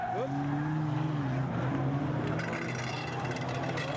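Several banger racing cars' engines running and revving together as they race round the track, with a tyre squeal fading out at the start. About two and a half seconds in, a rough crackling noise joins the engines for a second or so.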